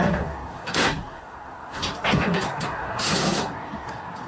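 Signal box lever frame being worked: a string of heavy metal clunks and clanks as levers are released and pulled over, setting the road for the locomotive.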